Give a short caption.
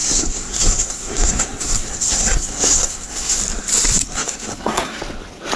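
Quick footsteps crunching through dry leaf litter.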